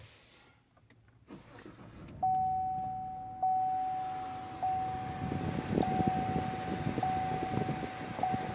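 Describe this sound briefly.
A few clicks of key fobs set down in the console.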